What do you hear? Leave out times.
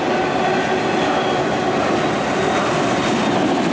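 Freight train of autorack car carriers rolling past at close range: a steady, loud rumble of steel wheels on rail with clickety-clack over the rail joints and a faint held metallic ringing.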